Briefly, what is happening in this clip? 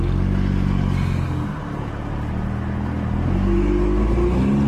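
BMW M2's N55 turbocharged straight-six with an aftermarket Akrapovic exhaust, heard from inside the cabin while driving.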